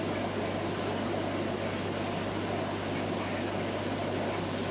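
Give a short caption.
Steady bubbling and water churn from an air-driven moving bed aquarium filter: air from the airline rises through the filter's ceramic media and is spat out of the top. A steady low hum runs beneath.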